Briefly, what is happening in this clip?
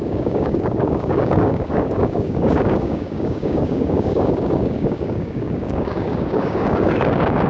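Wind buffeting the microphone in irregular surges.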